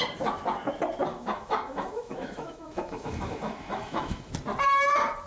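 Chickens clucking softly on straw bedding, with one loud, short squawk about four and a half seconds in.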